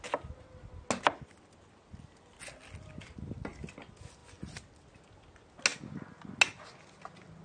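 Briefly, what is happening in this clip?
Knife chopping onion on a wooden cutting board: a run of sharp, irregularly spaced knocks of the blade on the board.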